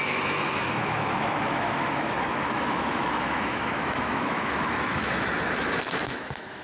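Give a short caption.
Road traffic noise.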